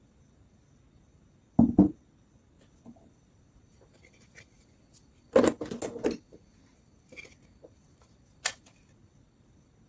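Hands handling small metal parts and an abrasive cutting disc on a work mat: a pair of knocks about two seconds in, a short clatter around six seconds, and one sharp click near the end. The grinder motor is not running.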